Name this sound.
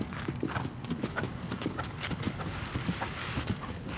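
horse hooves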